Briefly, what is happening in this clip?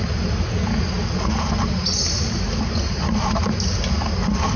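Steady high-pitched insect chorus over a low hum.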